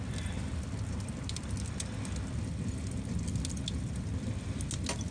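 A small wood stove's fire ticking and crackling faintly over a low steady rumble, with a few light clicks scattered through, the sharpest a pair near the end.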